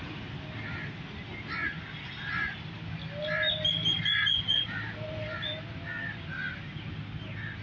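Birds calling: a run of short harsh calls repeating about once a second, with a brief burst of higher chirping about halfway through.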